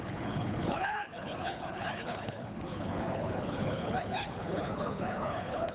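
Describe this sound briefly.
Men shouting and calling out on the pitch, with the thuds of a football being kicked and bouncing on the hard court.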